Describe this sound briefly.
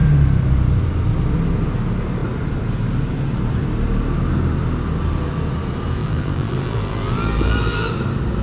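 FPV quadcopter's motors and propellers whining.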